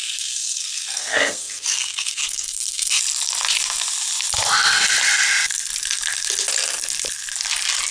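Lemon-lime soda poured into small cups with a steady hiss, then fizzing and crackling densely, with small clicks of the cups being handled.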